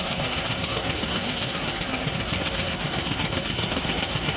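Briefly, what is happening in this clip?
Richpeace multi-needle quilting machine running, its rows of needles stitching through the quilt in a fast, even mechanical clatter.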